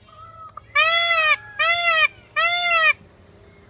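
Indian peafowl giving three loud calls in quick succession, starting about a second in. Each call is a nasal honk about half a second long that rises and then falls in pitch.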